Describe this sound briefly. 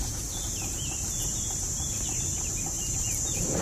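Summer wheat-field ambience: a steady high-pitched insect buzz with faint bird chirps.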